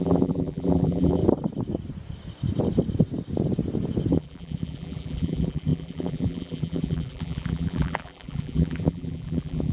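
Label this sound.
rustling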